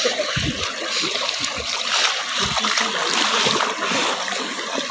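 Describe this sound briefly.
Feet wading through a shallow, rocky river, splashing irregularly, over the steady rush of the stream running across stones.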